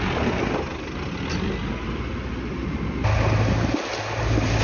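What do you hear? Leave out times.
Diesel tractor engine running steadily, a low drone that cuts abruptly between clips several times.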